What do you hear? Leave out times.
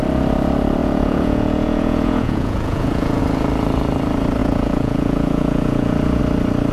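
Dirt bike engine running at steady riding revs.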